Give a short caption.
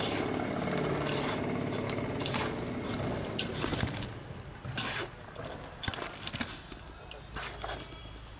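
A hand mixing sliced onions into dry gram flour and rice flour in a large aluminium pot: rustling, crunchy scraping strokes of the mix against the pot.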